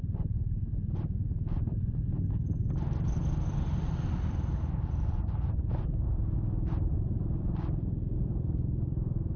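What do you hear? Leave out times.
Motorcycle being ridden at a steady pace, its engine and the ride making an even, low rumble, with scattered small clicks and knocks.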